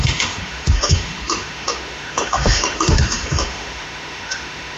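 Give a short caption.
Computer keyboard keys clicking in irregular clusters of keystrokes as shortcuts are pressed.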